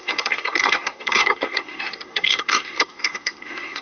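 Ansonia 8-day clock mainspring being let down on a mainspring winder, its tension passing into the retaining clamp: a quiet, irregular run of small metallic clicks and ticks.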